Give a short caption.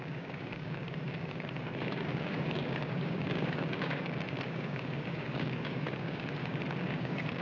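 Forest fire burning: a steady rush of flames with dense fine crackling.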